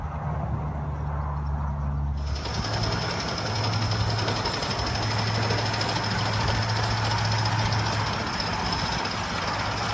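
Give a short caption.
Live steam model locomotive hissing steam.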